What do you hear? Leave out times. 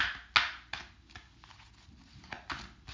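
A deck of tarot cards being shuffled by hand: a series of quick card slaps and flicks.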